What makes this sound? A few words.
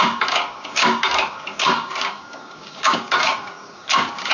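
ratchet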